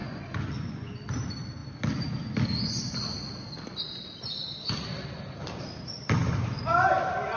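Basketball bouncing on a sports hall floor during a game, each bounce ringing in the large hall, with short high squeaks of sneakers on the court. The loudest thud comes a little after five and a half seconds in, and players' voices shout near the end.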